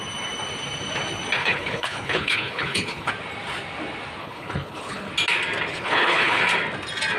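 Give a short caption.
Construction manlift (rack-and-pinion hoist) machinery working.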